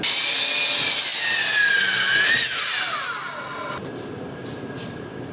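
A Ridgid compound miter saw starts up about half a second in with a high whine. Its pitch sags as the blade cuts through a yellow cedar slab, then it winds down and stops about four seconds in.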